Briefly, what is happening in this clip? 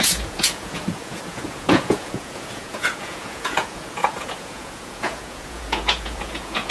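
Handling noises of an angle grinder's metal guard with a PVC pipe fitting as it is fitted to the grinder and its clamp tightened with a screwdriver: scattered clicks and knocks of metal and plastic.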